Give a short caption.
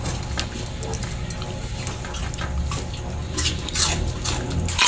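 A husky crunching a crispy fried chip.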